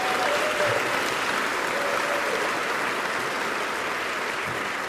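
Audience applauding, a dense, steady clapping with a few voices mixed in among it.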